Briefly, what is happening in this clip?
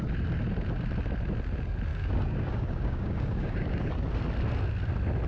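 Motorcycle riding at road speed: wind noise on the bike-mounted microphone over the steady running of the motorcycle's engine.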